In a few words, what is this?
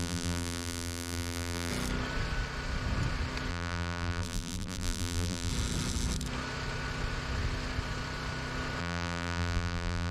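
angle grinder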